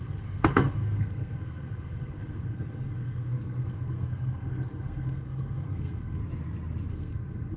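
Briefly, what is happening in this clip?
Kitchen utensils and a sauce bottle giving occasional short clicks and taps while a bowl of bibimbap is put together.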